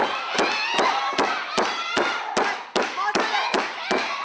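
Wrestling crowd clapping in unison, a steady beat of about two and a half claps a second, with voices shouting over it.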